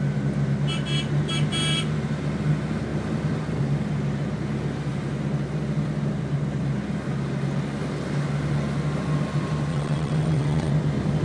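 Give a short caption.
Steady engine and road noise heard from inside a moving car's cabin.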